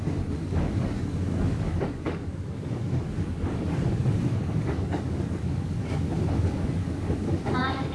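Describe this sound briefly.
Kintetsu electric commuter train running along the track, heard from inside the front car: a steady rumble of wheels on rail with occasional clicks over rail joints.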